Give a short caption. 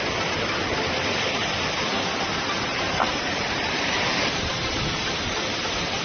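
Waterfall pouring down a rock face: a steady rush of falling water.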